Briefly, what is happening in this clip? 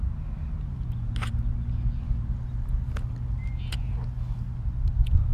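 Scattered clicks and handling sounds from a largemouth bass being unhooked by hand, over a steady low hum.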